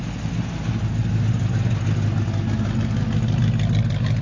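A car engine running steadily at idle with a low rumble, getting louder about a second in.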